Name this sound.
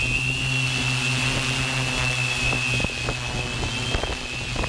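drone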